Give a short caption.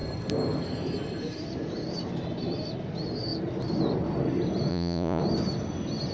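Pigeons cooing.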